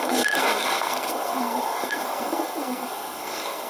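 Racing pigeons cooing in the crates of a pigeon transport truck, a few short low coos, with a sharp click about half a second in.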